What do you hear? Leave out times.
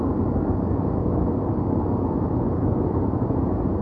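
Steady low rumble of city ambience, with no distinct events standing out.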